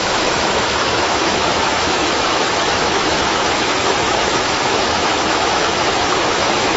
Soundscapes > Nature
Gulpha Campround Gorge Creek Closer
Nighttime ambiance recorded in the Gulpha Gorge Campground, Hot Springs National Park, AR, USA. Flowing Water can be heard. Close perspective. An Olympus LS-11 linear PCM recorder was used to record this 16-bit field audio recording.
babbling, brook, campground, creek, exterior, flowing, outdoors, stream, water